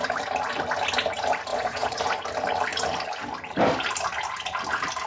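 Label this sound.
draining oil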